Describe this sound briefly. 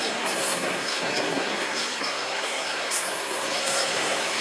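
Covered hopper cars of a potash freight train rolling past on steel wheels: a steady rumble and clatter of wheels over the rails.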